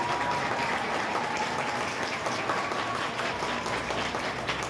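A crowd applauding, many hands clapping steadily and densely.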